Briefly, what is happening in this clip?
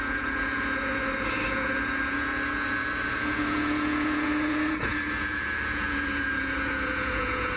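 LS6 V8 engine of a GTA stock car, heard from inside the stripped cockpit.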